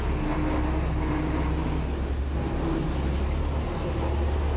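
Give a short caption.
Hira combine harvester's diesel engine running steadily with a low, continuous rumble.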